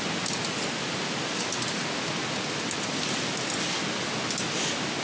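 Scattered faint clicks of a computer keyboard and mouse, a handful of separate keystrokes over a steady background hiss.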